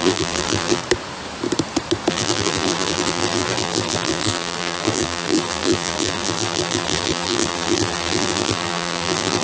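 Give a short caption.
A whole fresh wax gourd (winter melon) struck with the hand like a hand drum: fast rhythmic patterns of sharp taps, each with a short low ring, broken by brief pauses a few times.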